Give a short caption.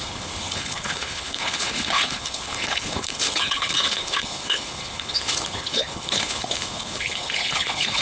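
Wood campfire crackling under steaks on a wire grill, with water poured from a steel flask into a small metal billy can. Metal pots and the flask clink as they are handled and set down by the fire, and a few sharp knocks stand out.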